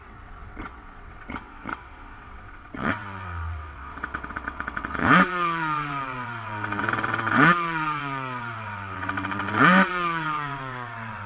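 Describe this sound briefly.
Dirt bike engine being ridden off-road.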